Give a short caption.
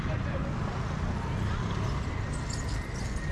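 City street ambience: a steady rumble of passing traffic mixed with the indistinct voices of passersby.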